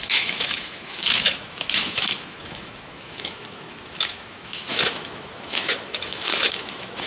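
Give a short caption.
Footsteps crunching through dry grass, twigs and pine needles, with the crackle of dry brush.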